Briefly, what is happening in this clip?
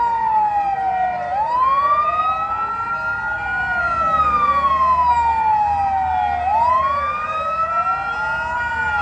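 Wailing sirens of an emergency convoy of police motorcycles and fire-brigade vehicles, several slow rising-and-falling sweeps overlapping and growing louder as they approach.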